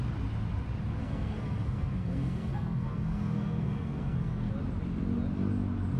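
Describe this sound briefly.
Steady low rumble of road traffic, with faint voices in the background.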